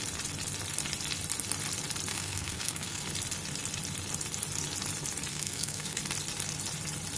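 Okra and potato curry in thick tomato gravy simmering in a steel pan: a steady sizzle with many fine crackles.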